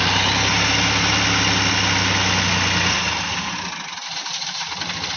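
Farm tractor's diesel engine running steadily, then dropping to a fainter, thinner sound about three seconds in.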